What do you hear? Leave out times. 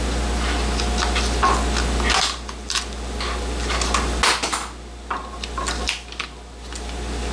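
Scattered sharp clicks and taps of small tools and parts being handled and set down on a wooden tabletop.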